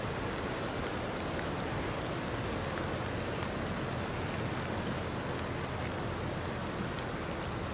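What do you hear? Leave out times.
Steady hiss of rain falling on the trees, with the low drone of a 4x4 SUV's engine as it crawls down a steep slope on its brakes.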